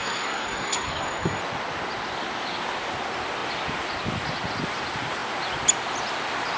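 Steady outdoor winter ambience, a noisy hush with faint scattered high bird chirps. It is broken twice by a short sharp tick from the male downy woodpecker at the wire-cage suet feeder, about a second in and again near six seconds, the second one louder.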